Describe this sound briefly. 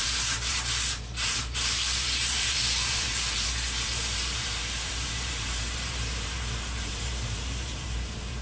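Water running from a kitchen tap into the sink.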